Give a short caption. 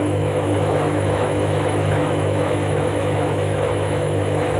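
Candy front-loading washing machine in its wash phase: the drum motor hums steadily as it turns the drum, with wet duvet bedding tumbling and water sloshing inside.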